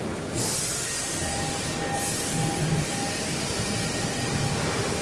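Compressed-air hiss from a CNC router's automatic tool-change spindle, starting suddenly about half a second in. It breaks off briefly near two seconds, comes back in a second blast, then keeps going a little softer.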